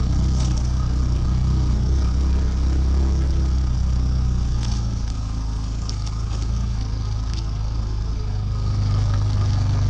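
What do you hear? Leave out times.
ATV engine running under changing throttle.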